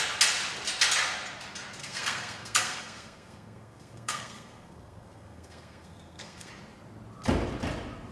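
Barred metal grille gate rattling and scraping as it is pulled open, then clanging shut with a heavy metallic bang about seven and a half seconds in.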